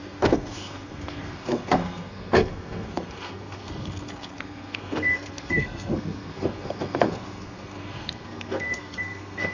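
Sharp clicks and clunks at the car's doors as the newly replaced power door lock actuators are tried out, with two short runs of high beeps.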